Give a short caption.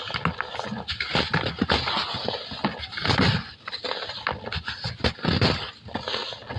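Dry cast cement block being crumbled by hand: irregular crunches and crackles as chunks break apart, with crumbs and powder falling back into the basin.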